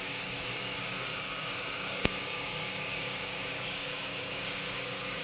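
Steady low machine hum in the background, with a single sharp click a little over two seconds in.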